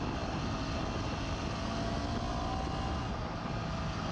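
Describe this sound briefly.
Dirt bike engine running as the bike rides along a dirt track, its pitch rising and falling with the throttle, under a heavy low rumble of wind and ground noise.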